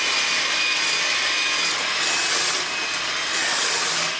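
Electric hand mixer running at a steady speed, its twin beaters whipping very cold, partly frozen evaporated milk in a bowl: a constant motor whine over a whooshing hiss that swells twice.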